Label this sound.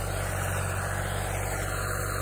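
trencher engine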